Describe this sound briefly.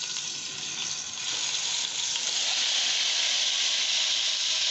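Yogurt-marinated chicken sizzling in hot oil as it is tipped into the pot, the wet marinade making the oil hiss loudly.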